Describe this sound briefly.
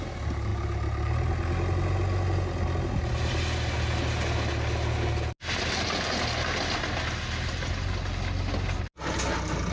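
Diesel engines of a JCB 3DX backhoe loader and a rail-wheeled truck running steadily, cut off abruptly several times.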